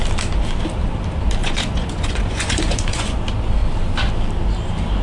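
Handling noise: irregular clusters of light clicks and taps as small objects are handled by hand, densest in the middle, over a steady low hum.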